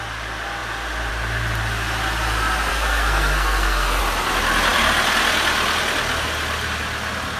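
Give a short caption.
A motor vehicle passing in the street.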